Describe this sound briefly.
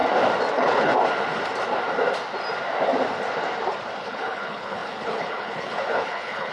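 Running noise of an electric rapid train heard from inside the carriage at speed.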